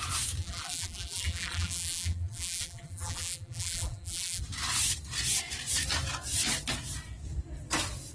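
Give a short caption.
Small hand broom sweeping spilled potting soil off a concrete floor: a run of short, irregular scratchy brush strokes.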